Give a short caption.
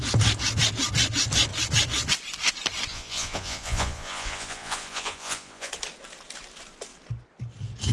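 Hand saw cutting through a log with steady back-and-forth strokes, in three long bouts separated by short pauses.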